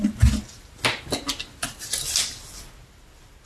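Plastic Floetrol bottle handled on a plastic-covered work table: a dull knock just under half a second in, then a run of light clicks and rustles.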